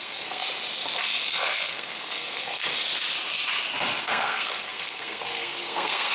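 Chopped okra frying in oil in a wide stainless steel pan, stirred and tossed with a spatula: a faint sizzle under several short scraping, tossing strokes, the loudest near the end.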